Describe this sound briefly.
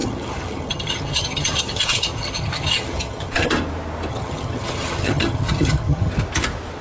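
Small stainless steel pot being handled on a stove top.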